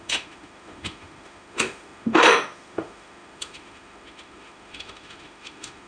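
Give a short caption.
Small steel parts and cast-iron drill press head parts clicking and clinking as they are handled and fitted together.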